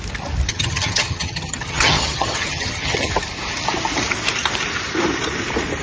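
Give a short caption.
Dry branches being handled while firewood is gathered, giving a few knocks and cracks.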